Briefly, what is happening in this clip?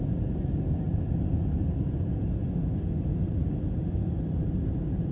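Steady low drone of an Airbus A321's engines and airflow, heard inside the passenger cabin in flight.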